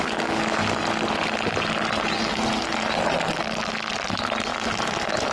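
Pour-over coffee brewing: a thin stream of water poured onto ground coffee in a paper filter, a steady splashing with a fine crackle as the wet grounds bubble.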